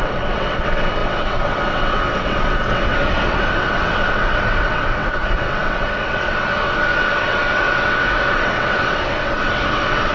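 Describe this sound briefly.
Boeing C-17A Globemaster III's four Pratt & Whitney F117 turbofans running at taxi power: a steady jet whine over a low rumble.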